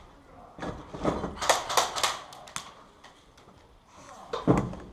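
Footsteps crunching over broken concrete rubble, with a quick cluster of steps from about one to three seconds in and a single heavier thump near the end.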